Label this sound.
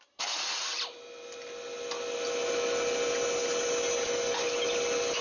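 air compressor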